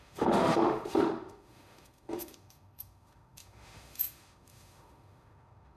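Small steel bolts and spacers of a motorcycle docking hardware kit being handled: a jangling rattle lasting about a second, then a few light metallic clicks, the last with a brief high ring.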